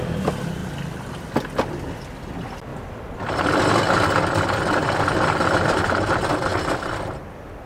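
Sailboat's inboard diesel running at low revs, with a few sharp clicks as the engine control lever is worked. About three seconds in, a loud, steady rattling starts and lasts about four seconds: anchor chain running out as the anchor is dropped.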